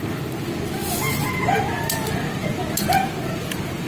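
Two sharp clicks, about a second apart, as plastic BBs are pressed one by one into the magazine of a C.15A airsoft pistol. A rooster crows faintly behind them.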